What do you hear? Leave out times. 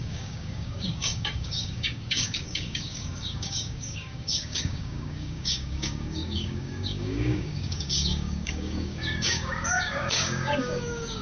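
Grass being cut by hand in sharp strokes, with a rooster crowing a few times.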